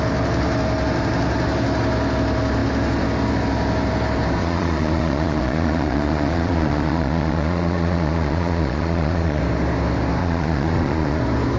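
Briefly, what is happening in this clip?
Diesel engines and machinery running in a cargo ship's engine room: a loud, steady drone with several constant humming tones over it.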